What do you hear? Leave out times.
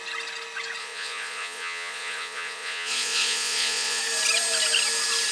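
A Bukito 3D printer running, with small ticks and whirs from its motors.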